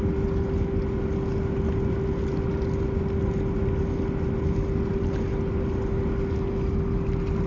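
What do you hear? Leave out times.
Steady engine hum holding one even pitch without change, over a low rumble of wind on the microphone.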